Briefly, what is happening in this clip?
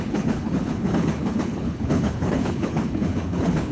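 Freight cars of a manifest train, tank cars and covered hoppers, rolling past close by: a steady rumble of steel wheels on rail with a running clickety-clack of wheels over the rail joints.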